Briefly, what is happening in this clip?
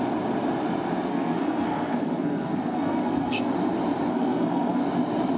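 Heavy trucks passing close by.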